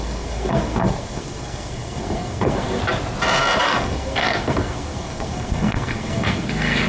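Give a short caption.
Chevrolet Celta door window glass being handled: a few sharp knocks and clicks.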